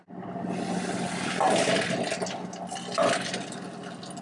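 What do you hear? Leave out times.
Boiled chickpeas and their cooking water poured from a metal pot into an enamel colander, with a couple of sharp clinks of pot on enamel.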